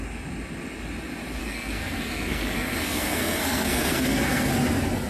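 A car driving past close by: its engine and tyre noise grows steadily louder as it approaches, loudest about four and a half seconds in, then begins to fade.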